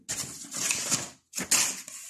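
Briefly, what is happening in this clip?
Packaging being handled and cleared away: irregular rustling and scraping.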